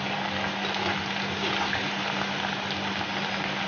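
Bread gulab jamun balls frying in hot desi ghee in an iron kadai, a steady sizzle and bubbling with faint crackles, just after the batch has gone into the ghee. A low steady hum runs underneath.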